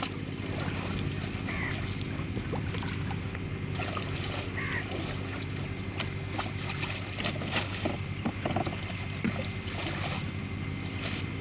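Riverside ambience: a steady low drone runs under the scene while a man handles a styrofoam raft in shallow water, giving scattered knocks and splashes, two sharper ones about eight and nine seconds in. A couple of faint bird chirps come through early on the high end.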